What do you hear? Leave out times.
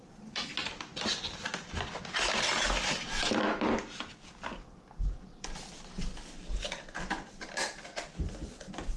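Packaging and accessories from a drone box being handled and unpacked.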